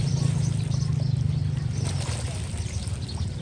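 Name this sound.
hum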